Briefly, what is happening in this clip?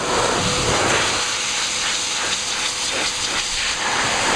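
Pet dryer blowing air through its hose nozzle onto a wet dog's coat: a steady rushing hiss.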